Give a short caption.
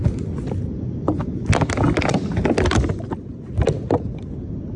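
Handling noise of a phone being moved and propped up low on a carpeted floor.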